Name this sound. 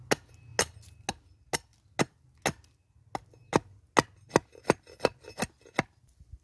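axe chopping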